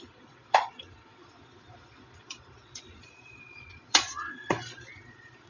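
Metal spoon and ladle clinking against a steel rice-cooker pot: two sharp taps near the start, then stirring through watery rice, dal and vegetables, with a louder clink about three and a half seconds in.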